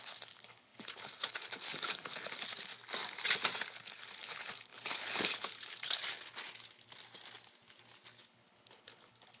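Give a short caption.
A cardboard parts box being opened and plastic-wrapped parts handled.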